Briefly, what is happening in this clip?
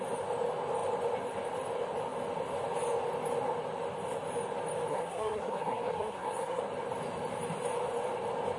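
Passenger train running along the rails, heard from the rear of the last carriage: a steady rolling rumble of the wheels on the track.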